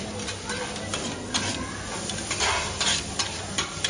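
Metal spatula clacking and scraping on a flat-top steel griddle as noodles are stir-fried, in irregular strokes over a steady sizzle.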